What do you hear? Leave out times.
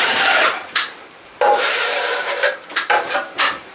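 A 12-inch steel trowel scraping quick-set joint compound across a ceiling. A run of short, quick strokes comes first.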